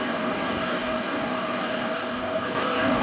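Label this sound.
bandsaw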